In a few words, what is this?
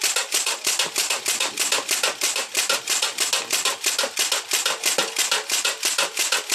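air rifle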